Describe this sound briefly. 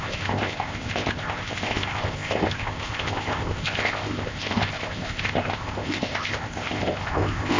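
Footsteps wading through shallow seawater, with splashes and sloshing at irregular intervals.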